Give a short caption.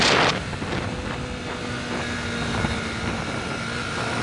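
Yamaha 150cc single-cylinder motorcycle engine running at a steady cruise, its pitch rising and falling a little with the throttle. Heavy wind noise on the microphone runs under it, and a few brief sharp noises cut in.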